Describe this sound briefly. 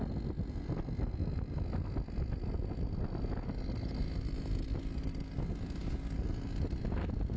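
Yamaha RX100's two-stroke single-cylinder engine running as the bike is ridden, its note rising and falling with the throttle.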